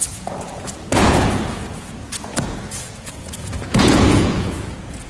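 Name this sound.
body falls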